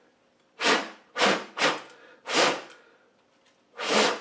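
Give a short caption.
Water being cleared by hand off the outside of a wet plastic electrical enclosure.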